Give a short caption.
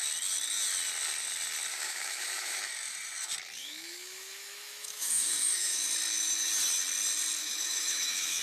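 Ryobi angle grinder cutting through a bike lock: a loud, high-pitched grinding screech, with the motor's pitch sagging and recovering again and again as the disc bites into the metal.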